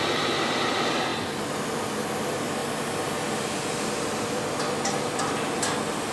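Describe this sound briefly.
Gas soldering torch running with a steady rushing flame noise.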